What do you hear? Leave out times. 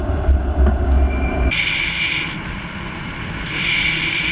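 Wind rumbling on an action camera's microphone while an e-bike is ridden along a road, with the sound shifting abruptly at cuts between camera angles.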